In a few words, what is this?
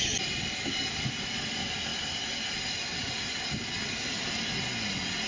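steam locomotive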